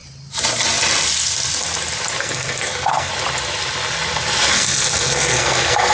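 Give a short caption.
Arrowroot-coated boiled chickpeas going into very hot cooking oil in a kadhai.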